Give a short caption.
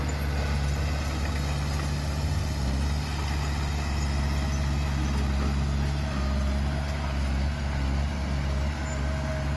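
Bulldozer diesel engine running steadily under work.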